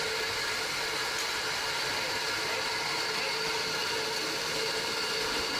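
Aerosol can conveyor line running at 240 cans per minute: a steady mechanical whir with a constant high whine, the belts and drives carrying empty can bodies.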